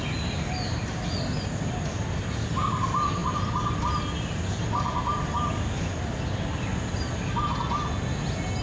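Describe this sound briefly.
Early-morning birds calling in short, repeated trilled phrases.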